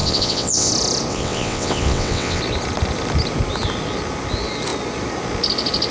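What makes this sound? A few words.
songbird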